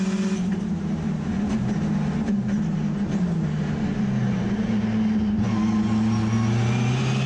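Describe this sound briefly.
Mazda RX3 race car's rotary engine driven hard on track, heard from inside the cockpit. The engine note holds high, falls away under lifting and braking a few times, and climbs again through the gears.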